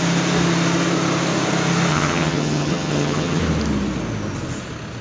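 Modified Toyota Land Cruiser's engine held at steady high revs, then the revs fall away from about two seconds in, the note sliding down low and getting quieter near the end.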